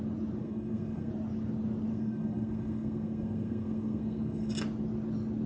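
Steady low hum of background room noise, with a single brief tap about four and a half seconds in as the foam brush is set down on the plastic paint tray.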